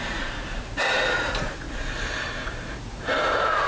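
A man breathing hard while catching his breath between sets of push-ups: two loud, rushing breaths, one about a second in and one near the end.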